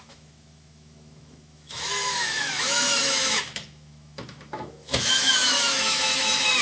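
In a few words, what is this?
cordless drill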